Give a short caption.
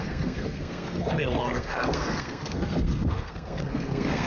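Wind rumbling on the microphone, with water splashing around a kayak.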